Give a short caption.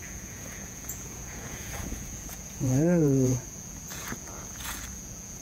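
Crickets trilling steadily and thinly in the background, with a few soft footsteps on leaf-strewn ground.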